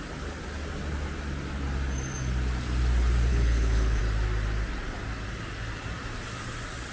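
A road vehicle passing, its low engine sound growing louder from about half a second in, loudest around two and a half to four and a half seconds in, then fading, over a steady hiss of traffic.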